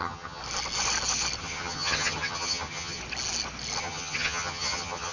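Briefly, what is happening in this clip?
Daiwa 13 Certate 2004CH spinning reel being cranked in a fast retrieve.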